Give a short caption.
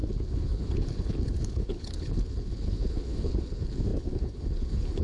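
Mountain bike ridden on a dirt trail: wind buffeting the microphone over the rumble of the tyres, with frequent knocks and rattles from bumps.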